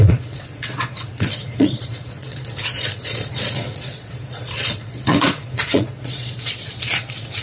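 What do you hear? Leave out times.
Paper rustling and crinkling as hands handle crepe paper and a paper cutout, with scattered light clicks and knocks.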